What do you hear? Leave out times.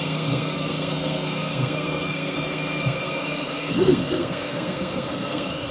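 FDM 3D printer running: a steady whir from its cooling fans with whining stepper-motor tones that change pitch as the print head moves, laying bridging lines across a gap.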